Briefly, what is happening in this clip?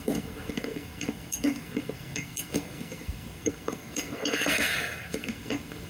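Light, irregular glass clinks and taps as a dip pen is worked into the neck of a glass ink bottle, knocking against the glass and its glass marble.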